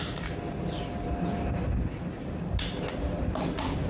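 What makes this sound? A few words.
hand tool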